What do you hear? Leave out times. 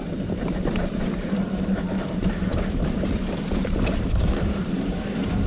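Mountain bike rolling over a dirt trail: a continuous rumble with frequent rattles and knocks, and a steady low hum underneath.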